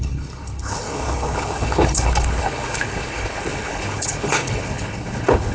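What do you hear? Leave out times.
A tempura-battered pineapple ring deep-frying in hot oil in a stainless steel pot.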